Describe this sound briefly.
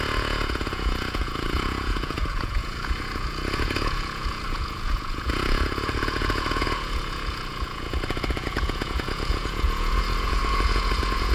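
Trials motorcycle engine running at low revs while the bike is ridden along a rough dirt trail, its pitch rising and falling again and again with the throttle.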